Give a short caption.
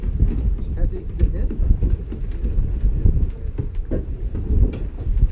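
Fluctuating low rumble of wind buffeting the microphone, with quiet, indistinct voices underneath.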